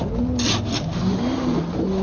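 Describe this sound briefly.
Domestic pigeons cooing, one low arched coo after another with several overlapping, broken by a few brief sharp noises.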